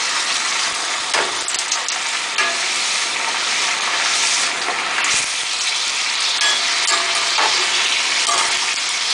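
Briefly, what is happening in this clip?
Semolina puris deep-frying in hot oil with a steady sizzle. A metal slotted spoon pressing and turning them clinks sharply against the stainless steel saucepan a handful of times.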